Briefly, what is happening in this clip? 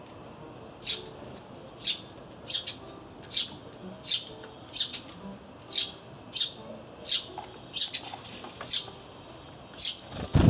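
Eurasian tree sparrows chirping repeatedly.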